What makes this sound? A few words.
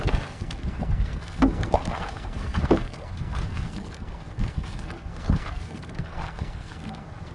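canoe paddle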